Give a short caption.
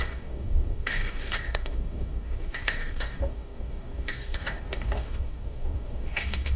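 Small carving gouge cutting basswood by hand: a string of short, crisp, irregular cutting strokes, with light clicks as the tool is handled.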